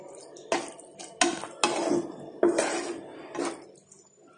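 A spatula stirring thick okra masala curry in a nonstick frying pan, scraping and knocking against the pan in about five separate strokes before it falls quiet near the end.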